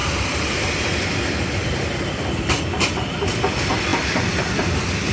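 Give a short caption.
Train of gravel hopper wagons rolling past on the rails.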